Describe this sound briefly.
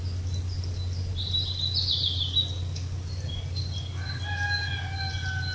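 Outdoor birdsong: small birds chirping in short bursts and a high call repeating evenly over and over.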